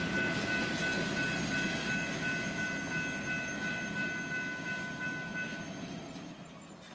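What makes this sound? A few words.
train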